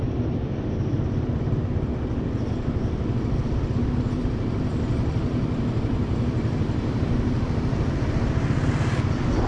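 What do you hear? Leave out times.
Motor vehicle running along the road.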